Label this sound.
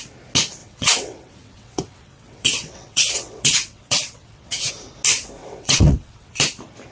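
vegetable peeler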